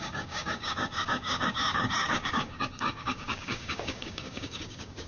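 Dog panting in quick, even breaths, loudest in the middle and tapering off toward the end.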